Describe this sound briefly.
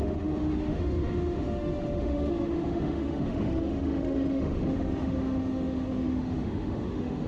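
Keihan electric train heard from inside the passenger car, braking into a station. Under a steady running rumble, the motor whine falls slowly in pitch several times as the train slows.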